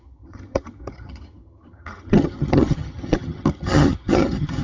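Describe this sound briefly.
Camera handling noise as it is moved over bedding.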